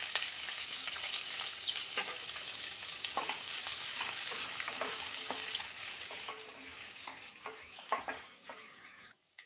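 Sliced onions sizzling in hot oil and ghee in a pressure cooker pan, with a wooden spatula stirring and knocking against the pan. The sizzle fades after about six seconds, leaving mostly the spatula's knocks, and the sound cuts off suddenly near the end.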